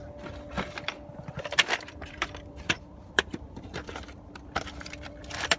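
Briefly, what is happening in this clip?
Scattered plastic clicks, knocks and rattles, as the trim panel on the side of a Ford F-series pickup's dashboard is pried off with a panel popper tool. A faint steady hum runs underneath.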